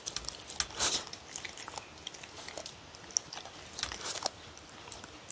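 A dog chewing and eating soft food from a stainless steel tray: faint, irregular small clicks and mouth sounds.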